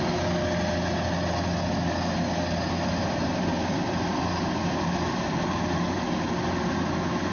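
Kubota DC-93 rice combine harvester running steadily at working speed while it harvests rice, a constant loud engine drone.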